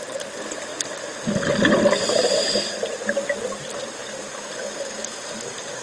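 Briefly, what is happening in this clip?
Scuba regulator exhaust bubbles heard underwater.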